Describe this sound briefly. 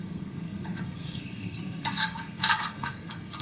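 Metal knife blade clinking and scraping against a small metal ladle as pieces of butter are cut into it.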